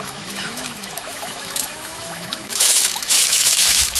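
Aluminium foil crinkling as it is folded up around a piece of chicken, starting suddenly and loudly about three seconds in, after a few quiet seconds of faint background.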